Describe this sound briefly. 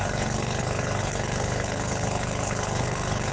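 Wright GS2016 gas-powered reciprocating saw's two-stroke engine idling steadily on the bench during tuning.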